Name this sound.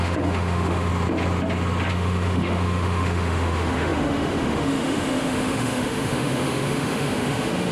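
dump truck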